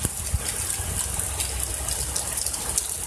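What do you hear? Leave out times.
Heavy rain pouring steadily onto a street and rooftops, with many sharp ticks of nearby drops and a low rumble of wind.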